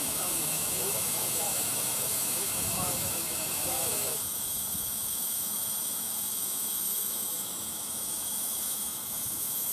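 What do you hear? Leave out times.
Narrow-gauge steam locomotive standing with steam hissing loudly.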